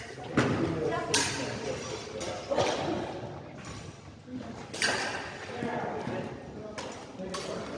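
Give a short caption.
Practice swords striking in a sparring bout.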